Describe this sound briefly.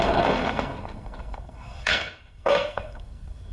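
Wooden boards knocking and clacking as they are set down onto a carpeted furniture dolly.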